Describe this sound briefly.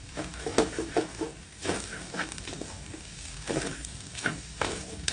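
Metal spatula stirring and scraping ham and egg fried rice around a wok.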